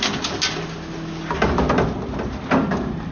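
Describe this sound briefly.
Front-loading garbage truck running with a steady engine and hydraulic hum, with bangs and clanks as trash tips from its raised front carry can.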